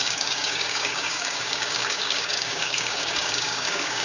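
Tap running steadily into a stainless-steel sink, filling it with water.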